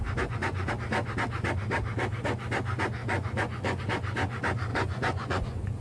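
Bee smoker's bellows squeezed rapidly, a fast run of short airy puffs, about six a second, stopping shortly before the end, over the steady low hum of honeybees.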